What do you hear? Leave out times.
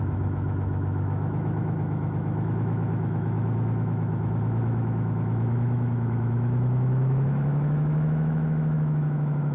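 Supercharged V12 two-stroke Detroit Diesel 12V71 in a Wabco Haulpak dump truck running loud.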